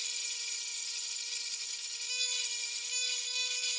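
Bench grinder running with a steel drill bit held against the flat face of its stone: a steady motor hum under a harsh, high grinding hiss, as the bit's reground cutting edge is flattened.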